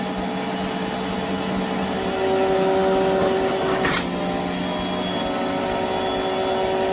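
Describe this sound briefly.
NutriBullet Juicer's electric motor running at a steady speed while juicing, with a few sharp clicks.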